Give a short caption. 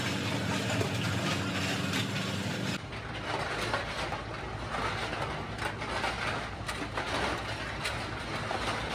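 Steel cultivator blades rattling along a chain-driven conveyor trough, a continuous metallic clatter over a steady machine hum.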